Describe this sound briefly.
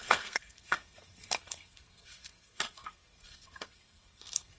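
Scattered clicks and knocks as firewood is handled and set up for a campfire.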